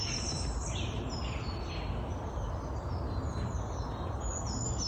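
Small woodland birds singing, with quick series of high, downward-sweeping notes near the start and again near the end, over a steady low rumble.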